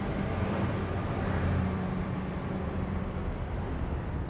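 City street traffic: a steady rumble of vehicle engines with a low, even hum, as from an idling car or truck.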